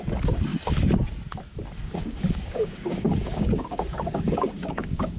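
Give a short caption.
Water lapping and slapping against the side of a small boat, with many irregular small knocks and wind rumbling on the microphone.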